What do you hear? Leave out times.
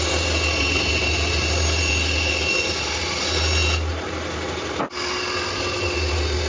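Bandsaw running and ripping solid European ash boards to rough width: a steady motor hum under the blade's cutting noise.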